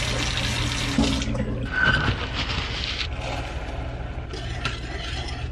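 Kitchen tap running into a stainless steel saucepan at the sink, breaking off about one and a half seconds in; two shorter stretches of water sound follow, as water is poured from a measuring cup.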